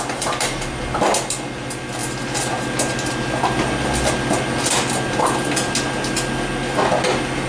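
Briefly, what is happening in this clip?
Irregular light clicks and taps of a sheet-metal screw and nut being fitted by hand through a sheet-metal shelf and deflector panel, metal knocking on metal in scattered clusters.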